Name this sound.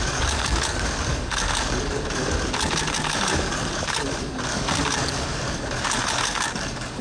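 camera shutter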